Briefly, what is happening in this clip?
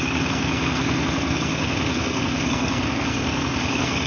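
Engine of a sludge suction pump running steadily, pumping mud out of a water-intake basin.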